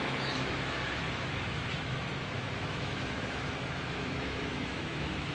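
A steady low mechanical hum over an even rushing noise, unchanging throughout.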